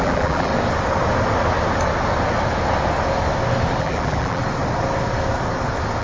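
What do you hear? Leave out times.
Norfolk Southern manifest freight train's tank cars rolling away on the rails.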